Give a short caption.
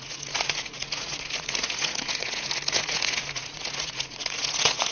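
Small plastic bags of diamond-painting drills (rhinestones and special-shape gems) crinkling and rustling as they are handled, with dense crackles throughout.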